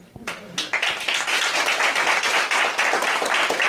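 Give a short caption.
Audience applauding.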